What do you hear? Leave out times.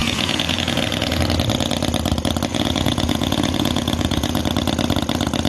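Microcosm R28 4.3 cc 45-degree V-twin model petrol engine running fast and loud, with a rapid even firing beat.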